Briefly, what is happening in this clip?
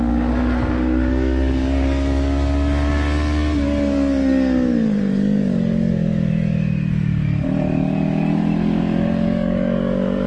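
Kawasaki Ninja 400's parallel-twin engine from on board, revs rising and falling several times as the bike accelerates between corners and rolls off the throttle into them.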